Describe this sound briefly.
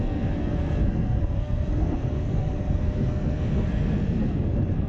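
Talaria Sting R electric dirt bike being ridden: the electric motor's whine over a heavy rush of wind noise.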